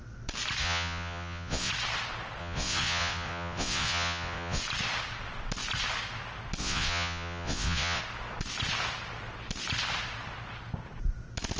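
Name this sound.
rifle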